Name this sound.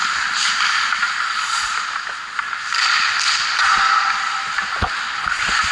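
ice skates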